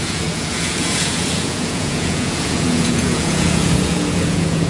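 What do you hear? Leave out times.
Cylinder boring machine running, a steady mechanical hum as its boring bar turns in a motorcycle cylinder bore.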